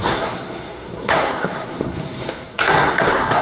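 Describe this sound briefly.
Table tennis ball clicking off bats and table: a few scattered clicks.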